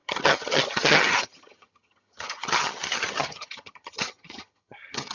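Packing paper and foam crinkling and rustling as a computer water-cooling radiator is unwrapped, in three bursts with short pauses between them.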